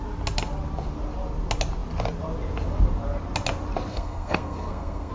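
A few faint, sharp clicks of a computer mouse, some in quick pairs, against near silence.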